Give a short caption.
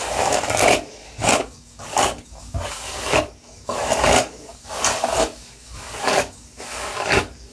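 Hairbrush pulled through long, water-sprayed hair, brushing out knots.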